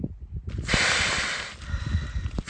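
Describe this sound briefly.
A person inflating an inflatable sleeping pad by mouth.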